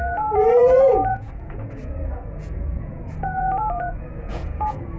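Smartphone keypad tones as a phone number is dialled: quick runs of short two-note beeps, one per key, a burst of them at the start and another about three and a half seconds in, with a few single beeps after. A brief rising-and-falling vocal sound overlaps the first run about a second in.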